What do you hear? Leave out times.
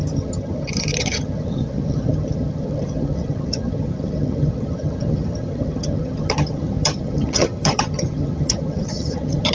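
Small hard objects clicking and clinking as they are handled.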